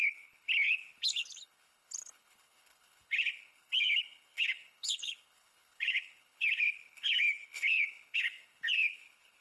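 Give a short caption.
American robin singing: repeated groups of three to five clear, whistled caroling notes ("cheerio, cheerily, cheery-up") with short pauses between the groups, mixed with thin, very high "hisselly" notes.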